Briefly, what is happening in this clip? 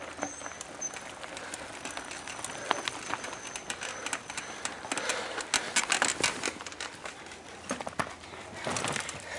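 Mountain bikes going past close by on a dirt trail covered in dry leaves: clattering and clicking from the bikes, with tyres and feet crunching through the leaf litter.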